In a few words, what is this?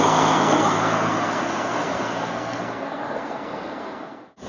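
truck engine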